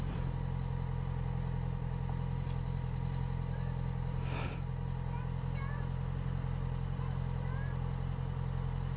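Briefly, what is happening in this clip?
Motorcycle engine running at a steady speed while riding.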